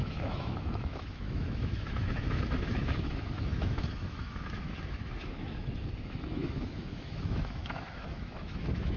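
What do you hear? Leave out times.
Wind buffeting an action camera's microphone with the rumble of mountain-bike tyres rolling fast over a dirt trail, and frequent short knocks and rattles from the bike over bumps.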